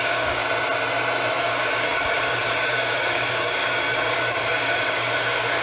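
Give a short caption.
Handheld embossing heat tool blowing steadily, a fan's rush with a high whine, as it melts silver embossing powder on a card.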